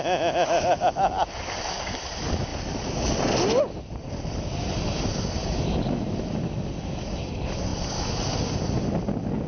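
Wind buffeting a helmet-mounted action camera's microphone during a downhill ski run, mixed with skis hissing and scraping over granular spring snow. There is a short wavering tone near the start and a brief rising one about three and a half seconds in.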